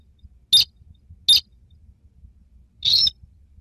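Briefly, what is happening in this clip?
Buff-banded rail calling.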